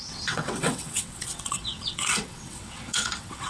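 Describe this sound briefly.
Metal parts and hand tools clinking, clicking and knocking at irregular intervals as parts are fitted by hand to a bench grinder's shaft; the grinder motor is not running.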